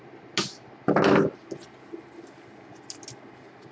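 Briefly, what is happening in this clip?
Handling noise from an opened laptop being worked on by hand.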